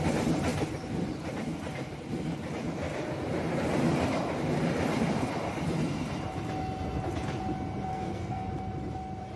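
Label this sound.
train horn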